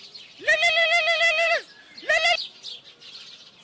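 Mobile phone ringtone: a warbling, pitched tone sounding in rings about a second long. One full ring is followed by a brief third ring that cuts off abruptly as the call is answered.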